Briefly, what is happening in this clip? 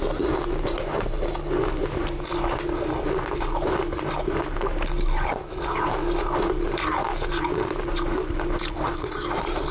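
Close-up crunching and chewing of mouthfuls of fluffy, powdery ice, full of small crackles and bites, over a steady low hum.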